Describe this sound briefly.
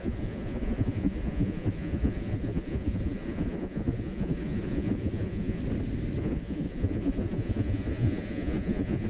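Triumph Scrambler 900's parallel-twin engine running steadily at cruising speed, with wind rushing over the microphone and tyre and road noise.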